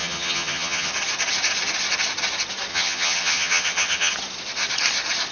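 Paper tortillon rubbing over journal paper, blending white charcoal in soft, faint scratchy strokes, a little stronger about four and a half seconds in.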